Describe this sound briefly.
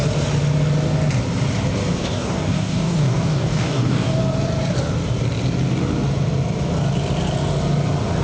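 A pack of DIRTcar Sportsman dirt modified race cars with V8 engines running loud and steady as they pass one after another on warm-up laps. The engine pitch rises and falls as cars go by and pick up speed.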